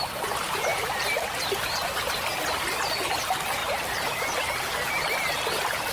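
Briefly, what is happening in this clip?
Flowing stream, a steady rush of water.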